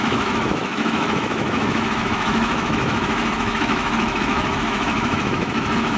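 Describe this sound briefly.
Mini tractor's small engine idling steadily.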